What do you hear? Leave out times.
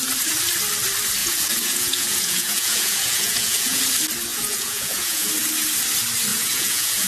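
Diced red onions hitting hot oil in a nonstick frying pan: a loud sizzle bursts up the moment they land and carries on steadily as they fry.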